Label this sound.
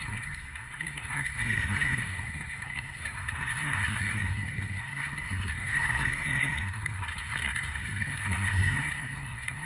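water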